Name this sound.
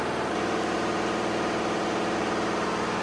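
machinery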